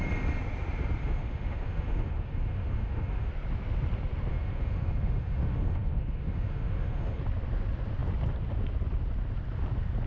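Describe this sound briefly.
Wind rushing over a head-mounted camera microphone on an electric mountain bike ridden at speed, a steady low rumble.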